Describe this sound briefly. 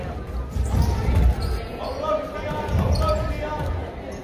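Basketball game in a gymnasium: a ball bouncing on the hardwood court in repeated sharp knocks, with spectators' voices and shouts echoing through the hall.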